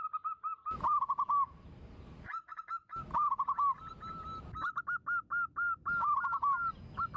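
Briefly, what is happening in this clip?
Female zebra dove (perkutut) call.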